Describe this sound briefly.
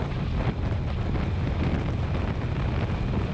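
Motorcycle on the move: a steady rush of wind over the microphone with the engine running underneath.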